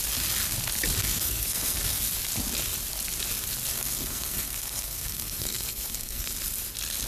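Crispy soap ball being squeezed and crushed by hand, a dense, continuous crunching and crackling with many small snaps. It eases off near the end.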